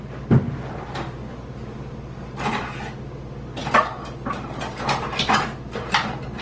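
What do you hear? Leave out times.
Kitchen handling noises: a string of separate knocks, clicks and rustles as things are moved about.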